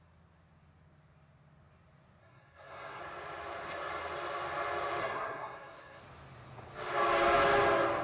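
Amtrak passenger locomotive's air horn blowing a chord as the train approaches. A long blast starts about two and a half seconds in and grows louder. After a short dip, a second, louder blast comes near the end.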